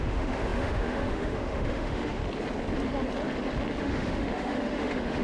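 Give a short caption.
Mountain bike rolling fast along a dirt track.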